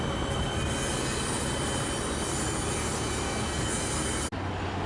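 Siemens Nexas electric multiple unit pulling into the platform and braking: a steady rumble of wheels on rail with a high-pitched whine over it. The sound breaks off for an instant near the end.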